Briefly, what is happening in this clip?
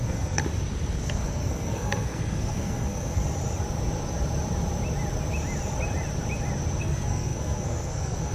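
Outdoor summer ambience of insects droning steadily at a high pitch over a low steady rumble.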